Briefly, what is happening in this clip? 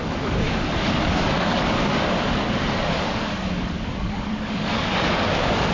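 Small sea waves washing onto the beach, the surf noise swelling and ebbing in slow surges, with wind rumbling on the microphone.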